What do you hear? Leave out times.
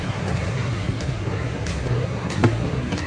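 Road traffic din: vehicle engines running steadily.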